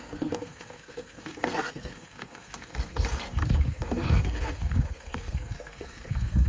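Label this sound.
creek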